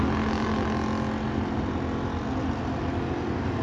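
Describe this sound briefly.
Drag race car engine rumbling low.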